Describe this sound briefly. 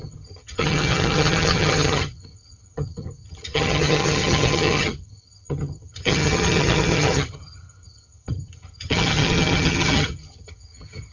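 Cordless drill boring holes through a metal threshold plate.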